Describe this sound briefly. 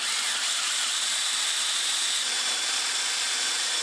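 Cordless drill briefly driving screws in short bursts.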